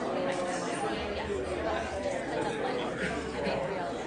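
Many people talking at once in a large hall: the overlapping chatter of a congregation greeting one another.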